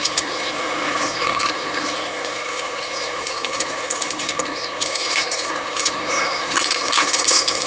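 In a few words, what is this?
bar clamp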